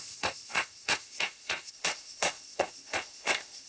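Wooden-handled hammer driving a nail into a pine board, a steady run of eleven sharp blows at about three a second that stops about three and a half seconds in.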